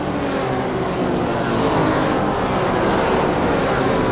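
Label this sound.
car engine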